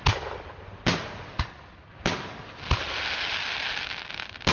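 Aerial fireworks bursting overhead: six sharp bangs at uneven intervals, with a steady hiss running under them from about three seconds in.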